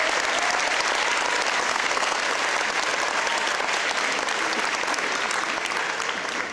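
Audience applauding, a steady dense clapping that thins out near the end.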